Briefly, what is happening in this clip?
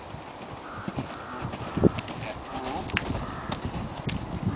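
Horse's hooves beating on an arena surface at canter: an uneven run of dull thuds with a few sharper clicks.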